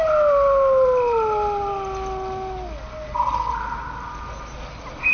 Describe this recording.
Wind to play ... please turn the handle gently ... thank you the Fairy Queen ... and thats what you get ... Alnwick Gardens ... part of the Garden of Fairy Tales feature ... open lavalier mics clipped to a sandwich box ... background noise ... some gentle winding can heard in the background ...